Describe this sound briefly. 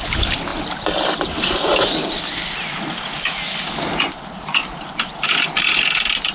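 Fishing tackle being handled: scattered clicks and knocks.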